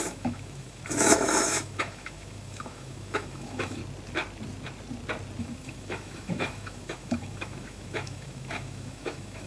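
A person slurping glass noodles close to the microphone, with a short slurp at the start and a longer one about a second in, then chewing with many small wet mouth clicks.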